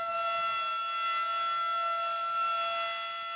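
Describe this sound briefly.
Federal Signal Model 5 three-phase outdoor warning siren sounding a steady alert tone: one loud, high, held note with many overtones.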